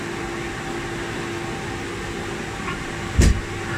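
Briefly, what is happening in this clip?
Steady hum and whir of an electric machine, likely a fan, running evenly. A single thump comes late on, and shortly after it the hum cuts off abruptly, leaving only a few faint ticks.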